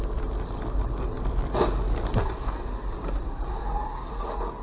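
Steady low rumble of a car driving on a wet road, heard from inside the cabin through a dashcam microphone. A brief sharper sound breaks through a little under two seconds in.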